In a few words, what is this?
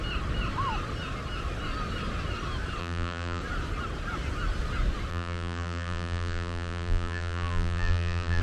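seabirds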